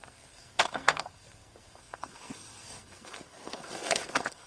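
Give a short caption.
Camping gear being handled and set down on gravel: a string of knocks and clatters with rustling between them.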